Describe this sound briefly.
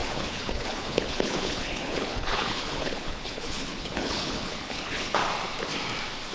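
Two grapplers rolling on tatami mats: irregular thuds as bodies and limbs hit the mat, with voices talking in the background.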